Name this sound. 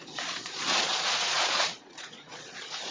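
fabric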